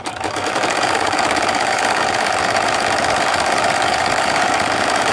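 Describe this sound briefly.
Single-needle home embroidery machine running a stitch-out, in sped-up footage.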